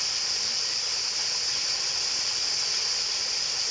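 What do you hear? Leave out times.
Flowing water rushing steadily, with a constant high-pitched drone over it.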